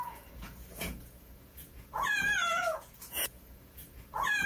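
Kitten meowing to call its mother: two long, high calls about two seconds apart, each falling in pitch at the end, after the tail of an earlier call right at the start.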